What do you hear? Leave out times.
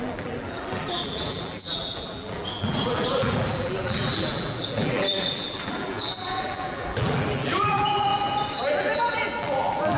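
Live basketball play in an echoing sports hall: a ball bouncing on the court, many short, high-pitched sneaker squeaks, and players and spectators calling out.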